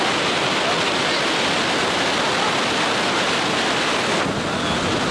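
Steady rush of wind buffeting the camera microphone during a tandem parachute descent under an open canopy. The hiss softens a little about four seconds in.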